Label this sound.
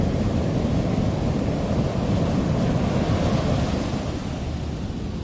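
ocean waves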